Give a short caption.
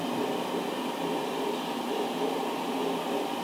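Freight train of flat wagons loaded with vans rolling past: a steady running noise of wheels on the rails.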